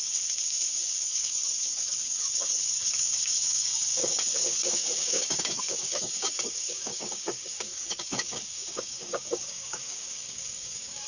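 Sliced onions hitting hot pork fat in a metal pot, setting off a sizzle that starts loud and slowly dies down as they sauté. From about four and a half seconds in, a wooden spatula knocks and scrapes against the pot as the onions are stirred.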